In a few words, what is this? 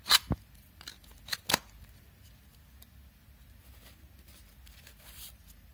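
plastic box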